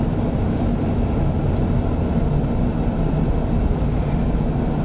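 Inside a car driving on a rain-soaked road: steady low engine hum and road noise.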